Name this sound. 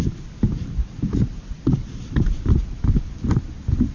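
footsteps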